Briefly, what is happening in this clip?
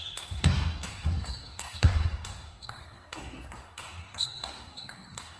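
Table tennis rally: the ball clicking off the bats and the table in quick succession, echoing in a sports hall. Between the shots come short squeaks from the players' shoes and the thuds of their footwork on the hall floor.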